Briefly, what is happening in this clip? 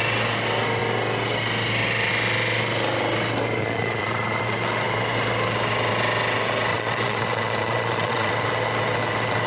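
Handheld percussion massage gun running steadily.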